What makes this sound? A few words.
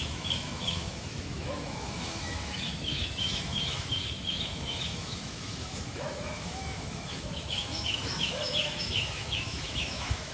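bird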